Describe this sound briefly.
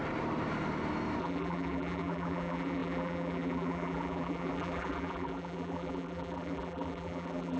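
Audi B6 S4's 4.2-litre V8 running under acceleration.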